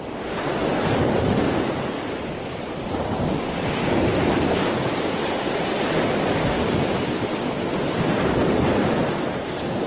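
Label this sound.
ocean waves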